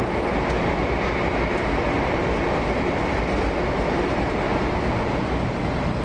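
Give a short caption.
Steady rumble and rushing noise of a Shinkansen 500 series bullet train running, heard from a window seat inside the passenger cabin.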